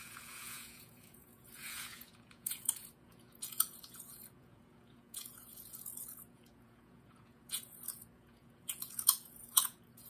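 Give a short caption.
Strawberry Pop Rocks crackling and popping in the mouth while being chewed, close to the microphone.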